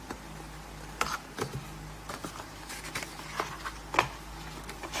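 Rigid cardboard gift box being handled by hand, its lid lifted and moved, giving a string of light irregular knocks and scrapes, the sharpest about three-quarters of the way through, over a steady low hum.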